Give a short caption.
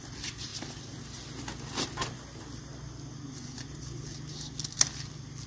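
Irregular sharp clicks and snaps over a faint steady low hum.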